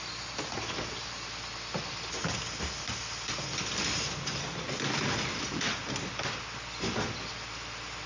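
Garbage truck's engine running steadily while plastic wheelie bins are tipped into its rear hopper, giving a string of knocks and clatters, with the loudest crash about five seconds in.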